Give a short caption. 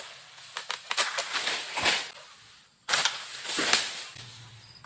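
Freshly sharpened egrek, a harvesting sickle on a long pole, pulled through oil palm frond stalks: sharp cutting and tearing strokes with rustling of palm fronds.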